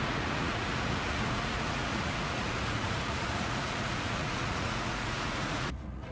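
A long string of firecrackers going off in a continuous dense crackle, cutting off suddenly near the end.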